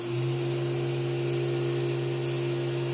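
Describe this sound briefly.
Milltronics CNC mill running a chamfer bit on a metal carb spacer under flood coolant, a steady machine drone with a hiss of coolant spray.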